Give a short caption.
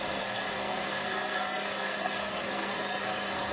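Metal lathe turning a metal ring, with a steady machine whine throughout.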